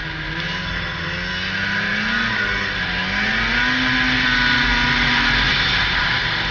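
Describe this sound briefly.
Arctic Cat 700 snowmobile's two-stroke engine running under way, its pitch rising and falling again and again as the throttle opens and closes, over a steady hiss of track and snow.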